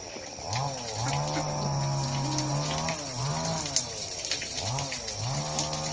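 Cattle mooing: a run of drawn-out calls, each opening with a short rising note before a long, level moo.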